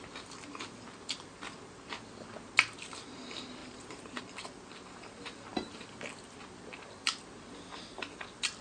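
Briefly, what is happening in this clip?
Close-miked chewing and mouth sounds of a person eating rice and side dishes by hand, with many scattered sharp wet clicks and smacks.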